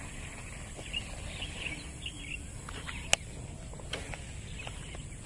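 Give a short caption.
Swamp ambience.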